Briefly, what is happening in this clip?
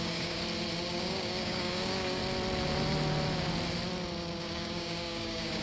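Armattan FPV quadcopter's electric motors and propellers whining in flight, heard from a camera on the quad, with the pitch rising and falling as the throttle changes over a steady rushing hiss.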